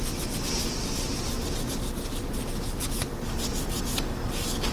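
Paper towel rubbed back and forth over a plastic scale-model aircraft, wiping excess dried panel line wash off its surface: a soft, scratchy rubbing in quick, uneven strokes.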